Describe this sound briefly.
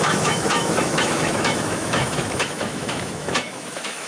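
Narrow-gauge steam tank locomotive drawing a train of coaches slowly past, its wheels clicking over the rail joints.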